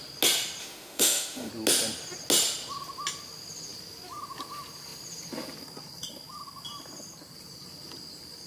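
Pegs being hammered into a tree trunk to climb it: five sharp strikes about two-thirds of a second apart, stopping about two and a half seconds in. Insects trill steadily in the background.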